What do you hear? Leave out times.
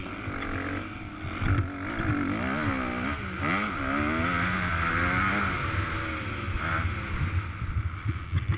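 Motocross bike engine heard from on board, revving up and down over and over as the rider accelerates and shuts off around the track, with frequent short knocks as the bike bounces over the ruts.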